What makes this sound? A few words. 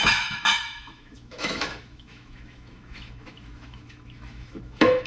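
sink faucet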